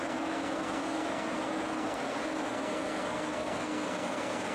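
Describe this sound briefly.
EP07 electric locomotive pulling a passenger train away from the station.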